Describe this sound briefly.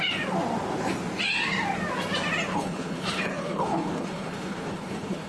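Kittens mewing during a play fight: a string of short high mews, some sliding down in pitch.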